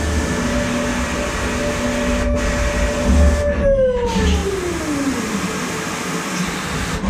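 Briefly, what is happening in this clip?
5-axis CNC milling machine spindle running with a steady whine over a hiss of cutting and chip extraction.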